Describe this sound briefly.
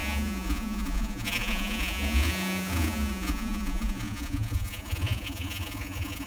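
Small inboard marine diesel engine idling with a steady clatter.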